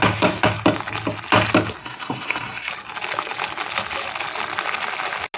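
Thick tomato-and-chilli chutney bubbling and spluttering in a non-stick frying pan as it is stirred with a silicone spatula over high heat: it is being cooked down until thick. Quick pops and clicks come thick and fast for the first two seconds, then settle into a fainter sizzle with occasional pops.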